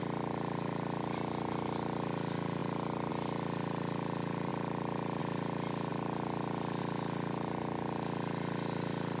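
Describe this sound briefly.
A homemade engine-driven circular saw bench running steadily under load as its large blade rips lengthwise through a teak beam.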